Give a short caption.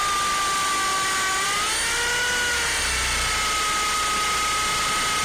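MJX F45 RC helicopter's electric motor and rotor whining up close from its on-board camera, the pitch dipping and rising several times as it flies, over a steady hiss.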